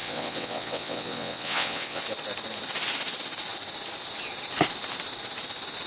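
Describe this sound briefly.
A steady, high-pitched insect chorus. A handful of sharp clicks or snaps are scattered through it.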